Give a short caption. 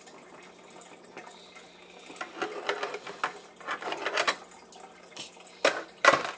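Plastic toy dinosaur handled and knocked against a plastic high-chair tray: scattered clicks and taps.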